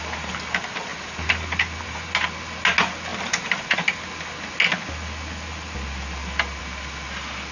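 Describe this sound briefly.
Irregular sharp clicks and taps of a USB cable plug being fumbled against the metal back panel of a PC tower and pushed into a rear USB port, over a low steady hum.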